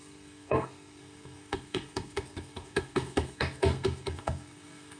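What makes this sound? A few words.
rolling pin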